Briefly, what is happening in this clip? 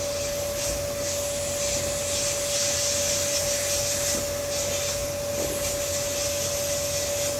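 Air hissing out of an inflatable vinyl swan pool float through its open plug as it deflates.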